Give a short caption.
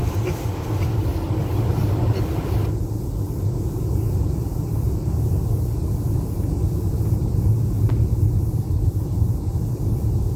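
Steady low road-and-engine rumble of a car at highway speed, heard inside the cabin.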